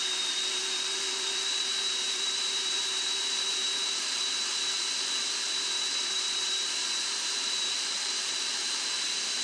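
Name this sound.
food processor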